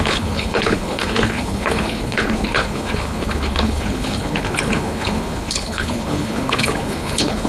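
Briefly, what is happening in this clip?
A person chewing and smacking while eating rice and noodles by hand, with many short, sharp, irregular mouth clicks.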